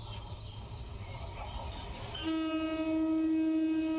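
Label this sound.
train horn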